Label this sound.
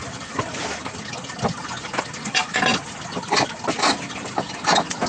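hand plane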